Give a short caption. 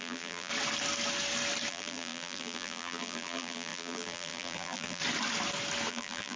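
Water churning in an ultrasonic cleaning tank run with a degassed-microbubble liquid circulation system, with a steady hum underneath.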